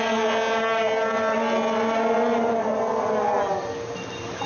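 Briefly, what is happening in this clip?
Loud, long-held horn tones sounding several pitches at once.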